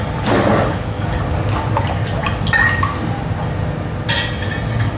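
A metal spoon stirring milk and sugar in a bowl to dissolve the sugar, with light ticks and clinks against the bowl. A few clinks stand out, one about three seconds in with a brief ring.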